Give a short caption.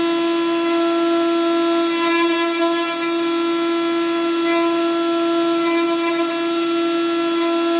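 CNC router spindle running at a steady high-pitched whine as its bit engraves a clear plastic sheet, the cutting sound shifting slightly a few times.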